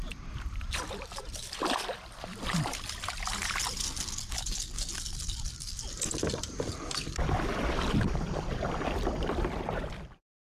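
Water splashing and sloshing beside a kayak as a hooked fish is brought in and netted, with knocks from the gear and hull and a low rumble of wind on the microphone. The sound cuts off suddenly near the end.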